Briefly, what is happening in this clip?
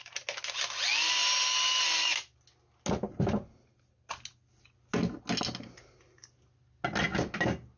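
Power drill-driver with a hex socket backing out the housing bolts of a cast-metal coax tap.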